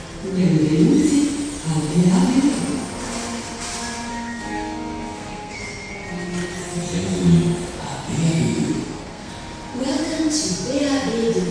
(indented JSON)
{
  "title": "BAB 2 Anglet",
  "date": "2010-07-09 10:22:00",
  "description": "centre commercial, bienvenue, welcome, mall",
  "latitude": "43.49",
  "longitude": "-1.50",
  "altitude": "6",
  "timezone": "Europe/Paris"
}